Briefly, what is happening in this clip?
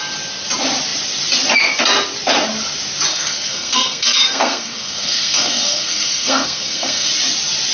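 Pre-fried vegetables stir-frying in hot oil in a metal kadai, with a steady sizzle.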